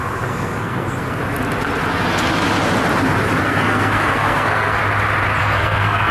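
Approaching freight train led by EMD SD50-2 diesel locomotives: a steady low engine drone with a broader rushing noise that swells and grows louder from about two seconds in.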